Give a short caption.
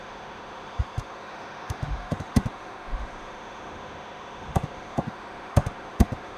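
Keystrokes on a computer keyboard: several short bursts of typing, each a word entered, with pauses between.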